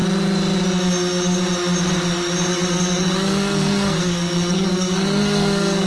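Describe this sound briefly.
Onboard motor of a radio-controlled model boat running steadily close to the microphone.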